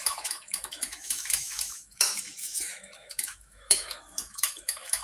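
Metal spoon clinking and scraping against a glass bowl while stirring beaten eggs into fried potatoes, onion and green pepper, with two sharper knocks about two and four seconds in.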